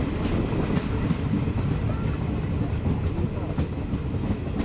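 Passenger train running on the rails, heard from aboard: a steady low rumble of the coach with occasional faint clicks from the wheels.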